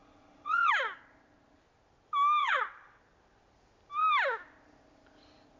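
Three cow elk mews blown on a diaphragm mouth call, about a second and a half apart. Each is a short, high note that rises briefly and then drops away, made with the jaw dropped to hold a consistent tone.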